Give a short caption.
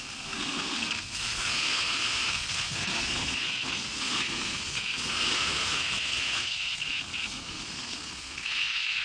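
Snowboards sliding and scraping over hard-packed groomed snow: a loud, steady hiss that eases off briefly a few times as the riders turn.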